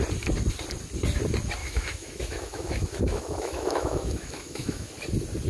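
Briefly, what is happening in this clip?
Footsteps on a tiled walkway.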